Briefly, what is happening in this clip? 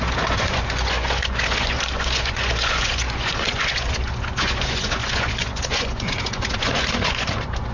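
Plastic bag of expanding foam crinkling and crackling irregularly as a gloved hand kneads and squeezes it.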